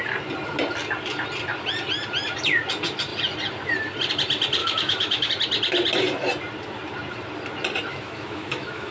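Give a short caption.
A metal strainer-ladle clinking and scraping against a steel cooking pot as whole spices are scooped out of simmering sugar syrup. Birds chirp in the background.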